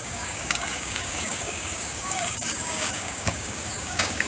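Steady high-pitched drone of crickets or similar insects, with a few faint ticks and rustles from potted plants and loose soil being handled.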